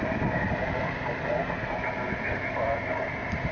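Single-sideband receiver audio from a Yaesu FT-817ND tuned to the FO-29 satellite downlink: a steady, muffled hiss with a faint, garbled station voice buried in the noise, heard while listening for replies after a call.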